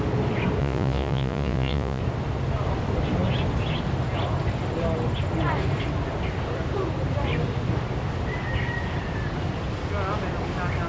龍蝦洞, Hsiao Liouciou Island - On the coast
On the coast, Birds singing, Sound of the wave
Zoom H2n MS+XY
Pingtung County, Taiwan, November 2014